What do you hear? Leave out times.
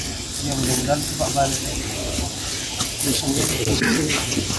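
Mostly quiet.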